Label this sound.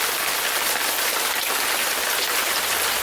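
rain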